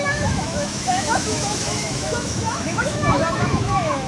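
Indistinct children's voices and calls in the background, over a steady high hiss.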